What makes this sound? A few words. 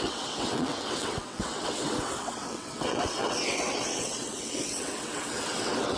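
vacuum cleaner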